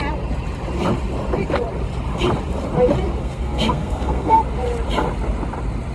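Steady low rumble of a motor launch running alongside a rowing eight, with irregular splashes of water and oar blades.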